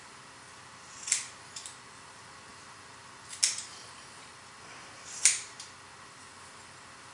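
Haircutting scissors snipping through hair, three short, sharp snips about two seconds apart.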